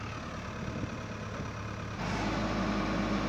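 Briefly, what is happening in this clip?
JCB 3DX backhoe loader's diesel engine running.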